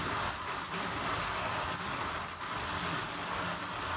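Steady close-up rustling hiss of wool rubbing against wool, as carded fibre is worked over with a small brush at a drum carder.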